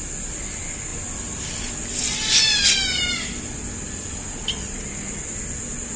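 Kitten meowing once, a call of about a second that falls in pitch.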